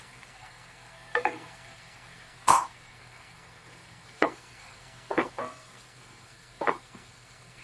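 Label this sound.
stir-frying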